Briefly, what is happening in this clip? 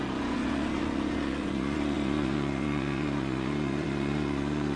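CFMOTO ATV engine running steadily under way on a dirt track.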